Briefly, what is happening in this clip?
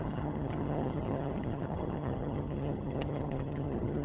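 Mountain bike riding fast down a dirt woodland trail: wind buffeting the camera's microphone over the rumble of the tyres, with scattered clicks and rattles.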